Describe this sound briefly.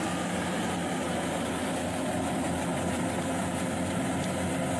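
Kubota DC-95GM rice combine harvester running steadily at working speed, its diesel engine and threshing machinery making a loud, even drone as it cuts and threshes rice.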